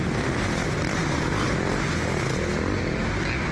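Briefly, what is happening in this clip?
Dirt bike engines running, a loud, steady din with no pauses.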